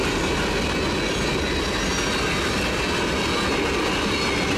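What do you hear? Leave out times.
Freight train of open-top gondola cars rolling steadily past at close range: a continuous rumble of wheels on rail, with faint high-pitched wheel squeal.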